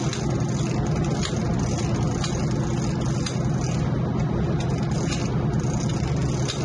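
The sportfishing yacht's inboard engines running steadily, a low drone with the sea's wash around it. Faint clicks come about once a second.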